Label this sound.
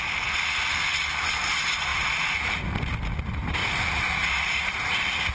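wind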